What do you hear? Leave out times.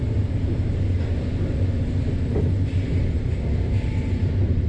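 Sawmill machinery running: a steady low rumble from the conveyors and saws of a resaw line, heard from inside the glassed operator's booth.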